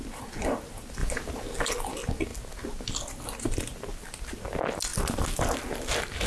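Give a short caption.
Crisp crust of a laugen (pretzel-dough) croissant crackling as it is pulled apart by hand, with crunchy bites and chewing.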